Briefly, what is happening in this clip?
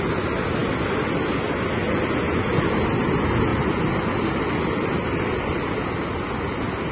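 Sea waves washing onto the shore, a steady rush that swells louder and eases back several times, with wind on the microphone.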